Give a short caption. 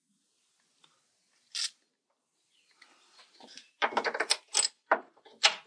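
Light metallic clicks and clinks of small hand tools and a cable terminal being worked, as the solar panel's black cable is fastened to the car's ground point.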